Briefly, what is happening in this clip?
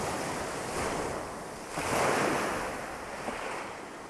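Small sea waves breaking on a pebble beach.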